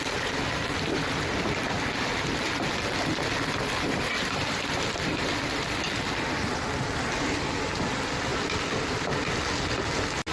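Sliced onions sizzling in hot oil in a wok, being sautéed toward golden brown, with a steady hiss. A wooden spatula stirring them gives occasional sharp taps and scrapes against the pan.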